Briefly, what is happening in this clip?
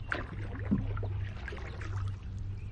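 Canoe paddle dipping and stroking through lake water, with small irregular splashes and trickles and a steady low rumble underneath.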